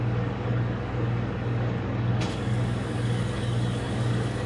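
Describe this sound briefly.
Steady low hum of a rolled-ice-cream machine's refrigerated cold plate running.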